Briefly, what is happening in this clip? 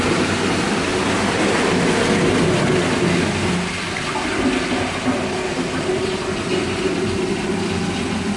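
A ceramic pedestal toilet flushing.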